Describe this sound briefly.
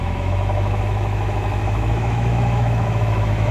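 Backhoe loader's diesel engine running steadily.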